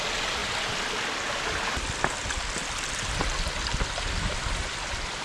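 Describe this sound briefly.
Steady rushing of snowmelt water running over and under granite boulders.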